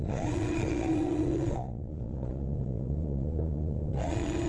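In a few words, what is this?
drill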